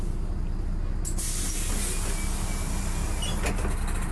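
Inside a LiAZ 6213.22 city bus: the diesel engine runs with a steady low hum. About a second in, a loud pneumatic air hiss starts and lasts about three seconds, and a quick run of clicks and clunks follows near the end.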